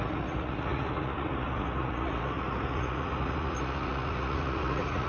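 Tourist bus driving, its engine and road noise heard steadily from inside the cabin.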